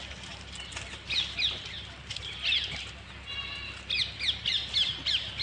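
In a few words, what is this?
animal calls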